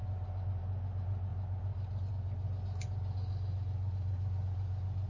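Fishing boat's engine running steadily under way, a low, even drone.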